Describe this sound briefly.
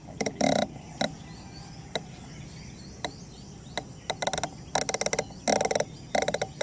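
Air rifle scope turret being dialled.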